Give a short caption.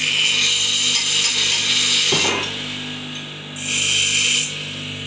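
Bench grinder motor running steadily while small steel angle pieces are pressed against the wheel, grinding the paint off them.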